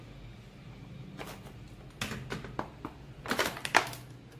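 Cardboard handling: a thin printed cardboard box and its inner cardboard tray rubbing and scraping as the tray is slid out. It is a series of short scrapes and clicks that starts about one and a half seconds in and is loudest near the end.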